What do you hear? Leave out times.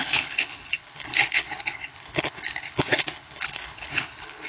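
Washi tape being pulled off its roll and torn, with paper sticker sheets and planner pages being handled.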